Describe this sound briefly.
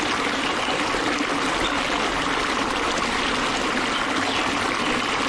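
Stream running steadily over small rocky cascades.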